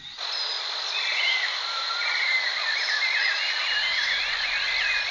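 Tropical forest ambience that cuts in under half a second in: a chorus of many overlapping chirping animal calls over a steady high drone.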